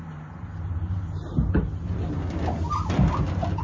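A sliding door moving somewhere far off in a dark house: a faint rumble with a couple of soft knocks, over a steady low hum.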